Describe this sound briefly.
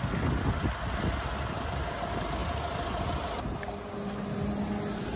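Tata Harrier SUV's diesel engine running as the car moves on a wet road.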